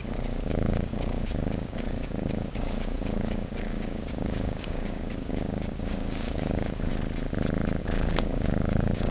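Domestic cat purring steadily and continuously, cut off suddenly just before the end.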